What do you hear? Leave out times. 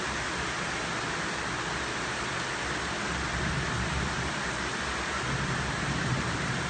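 Tropical downpour falling steadily.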